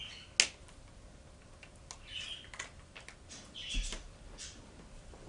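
Felt-tip marker squeaking in short strokes as letters are drawn on paper, with a few sharp clicks, the loudest about half a second in.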